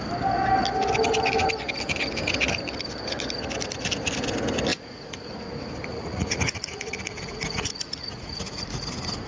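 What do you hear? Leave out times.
Crickets chirping in a steady high trill.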